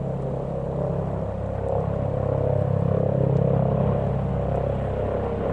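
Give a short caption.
Helicopter flying over close by.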